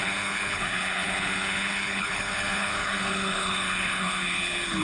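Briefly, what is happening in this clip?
Yamaha YZF-R6 600 cc inline-four engine at high revs under race throttle.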